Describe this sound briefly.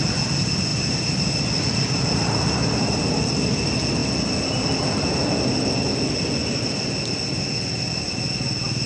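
A steady high insect drone at two fixed pitches runs throughout.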